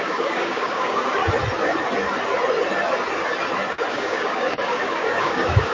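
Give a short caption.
Steady hiss and background noise from an open microphone on a video call.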